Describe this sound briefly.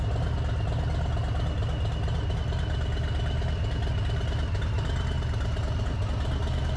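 A vehicle engine idling steadily, deep and even, with a faint steady high tone above it.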